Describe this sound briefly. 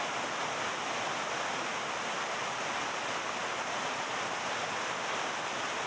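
Water of a small forest waterfall rushing steadily over rocks.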